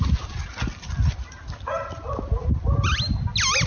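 Squeaky dog toy squeaking a couple of times near the end as a dog bites it, over low thumping and rustle.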